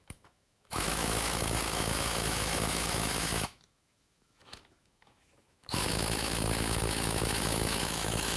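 Cordless power drill-driver spinning out the rear foot peg bracket bolts, in two steady runs of about three and four seconds, with a few small clicks of handling before them.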